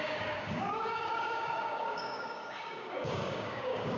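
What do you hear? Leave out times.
Volleyball game in a large echoing gym: players calling out to each other.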